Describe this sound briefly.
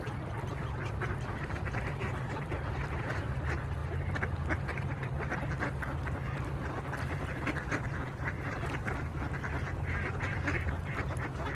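A flock of mallards quacking constantly, many calls overlapping, over a steady low hum.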